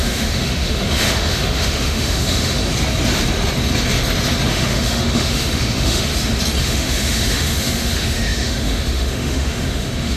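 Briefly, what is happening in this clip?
Freight cars of a mixed-freight train rolling past at close range: covered hoppers, a tank car and centerbeam lumber flatcars. Their steel wheels make a steady, loud rumble on the rails.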